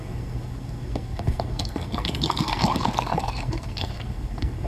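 Vinegar poured from a plastic bottle into a glass tumbler: a faint splashing trickle starting about one and a half seconds in and lasting a couple of seconds.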